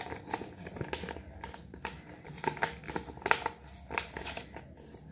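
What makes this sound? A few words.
paper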